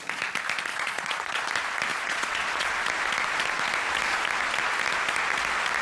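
Theatre audience applauding at the end of a performance: the clapping starts up at once, swells within about a second into dense, steady applause and stays at that level.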